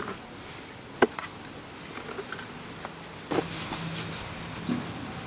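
Cleaver work on a catfish on a wooden chopping board: a sharp knock about half a second in, a duller knock past the middle, and small scattered taps and scrapes in between.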